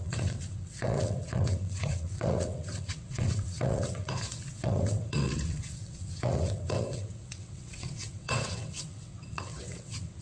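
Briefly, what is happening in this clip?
Boiled potatoes being mashed with parsley in a glass bowl with a plastic slotted masher.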